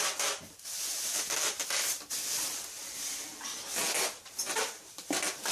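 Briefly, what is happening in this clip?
Plastic bag crinkling and rustling in irregular bursts while a hoverboard is worked out of its cardboard box, with a few scrapes and knocks from the box.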